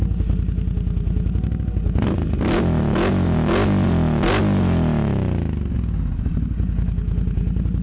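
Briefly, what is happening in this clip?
ATV engine running through an HMF Penland Pro Series aftermarket exhaust.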